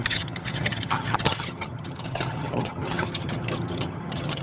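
Plastic snack wrapper crinkling and rustling as it is handled, in quick irregular crackles, over a steady low hum.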